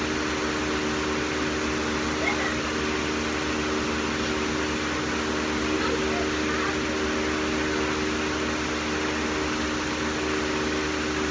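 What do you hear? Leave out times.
Steady machine hum, an even noise with a few low steady tones in it, and some faint short chirps now and then.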